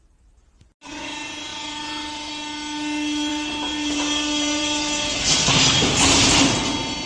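Hydraulic power unit of a gantry nail-plate press for roof trusses, running with a steady multi-tone whine that sets in abruptly about half a second in. Around two-thirds of the way through, a louder rushing noise swells for about a second and a half as the press works, and the whine dips slightly in pitch under the load.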